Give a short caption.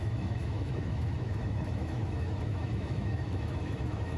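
Vintage Vienna Type A tram running along its track: a steady low rumble from the wheels on the rails and the running gear.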